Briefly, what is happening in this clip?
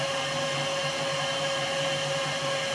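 Metal lathe starting up.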